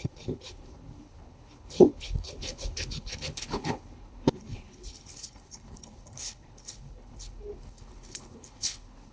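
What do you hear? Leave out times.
Hands rubbing and crumbling moist compost away from a heuchera's roots: faint scattered rustles and small crackles.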